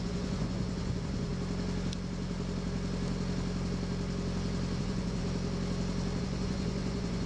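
Slow boat's engine running steadily at cruising speed, a constant low hum with a fast, even pulse.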